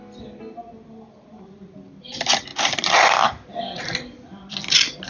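Makeup brush and palette being handled and put down: a short cluster of clicks and rustling noise about two and a half seconds in, and a briefer one near the end.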